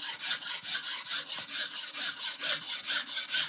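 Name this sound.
file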